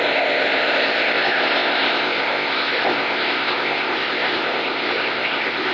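Container freight train hauled by an electric locomotive passing close by: a steady rolling noise of the wagons' wheels on the rails, loudest a second or two in, with one sharper clack about three seconds in.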